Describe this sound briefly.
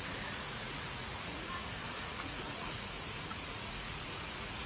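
Steady rushing of falling water, with an even high-pitched hiss over it.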